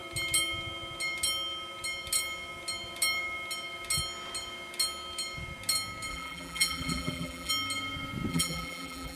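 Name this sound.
level crossing bell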